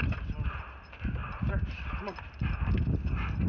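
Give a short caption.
A dog and its handler walking on asphalt: irregular footsteps and low thumps of handling or wind on the phone's microphone, with scattered light clicks.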